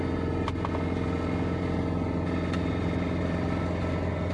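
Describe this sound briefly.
Light aircraft's piston engine starting: a brief uneven burst.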